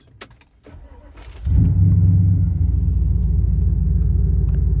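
Cammed LS4 V8 of a Chevrolet Impala SS starting up about one and a half seconds in and settling into a loud, choppy idle through its 3-inch exhaust, which needs repair. A few light clicks come before it.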